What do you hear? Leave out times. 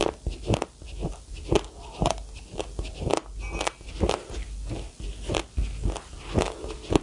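A person chewing a mouthful of raw, uncooked rice grains close to the microphone.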